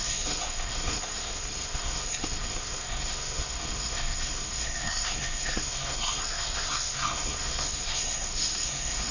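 Steady hiss with a faint constant whine from a trail camera's microphone, with a scatter of faint, quick chirps in the middle.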